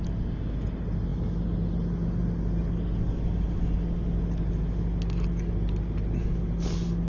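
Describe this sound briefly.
A man burping.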